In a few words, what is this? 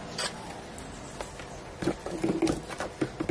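drone handling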